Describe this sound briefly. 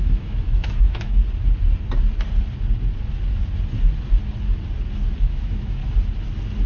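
Steady low rumble of a car driving on a rain-soaked road, heard from inside, with a hiss of heavy rain and tyre spray.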